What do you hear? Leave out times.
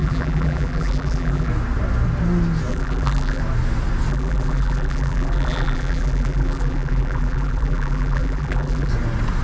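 Inside a passenger train car stopped at a station: a steady low drone from the train, with passengers talking quietly in the background.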